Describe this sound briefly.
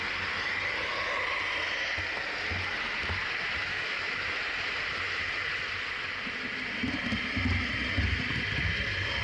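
Model railway vehicle running along the track, heard from a camera riding on the train: a steady hiss and whine of wheels and drive.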